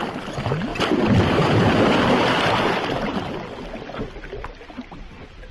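Loud rushing water noise, easing off about three and a half seconds in.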